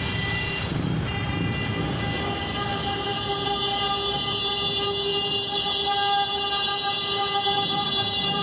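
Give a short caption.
Many taxi horns sounding together in a honking protest: several steady horn tones overlap and are held without a break.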